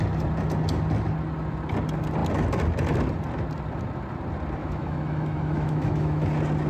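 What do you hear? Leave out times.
Rear-loader garbage truck's diesel engine running at the curb.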